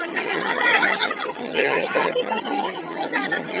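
Several people talking over one another close by: overlapping conversational chatter with no single clear speaker.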